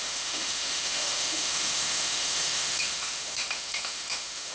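Tomato, green chilli, ginger and garlic paste hitting hot mustard oil and frying onions, sizzling, the hiss swelling over the first two seconds and then easing. A few sharp clicks near the end.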